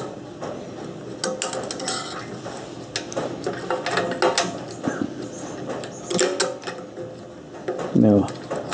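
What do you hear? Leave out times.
Needle-nose pliers clicking and scraping on the small steel governor linkage and governor spring of a Briggs & Stratton mower engine while the spring is worked off.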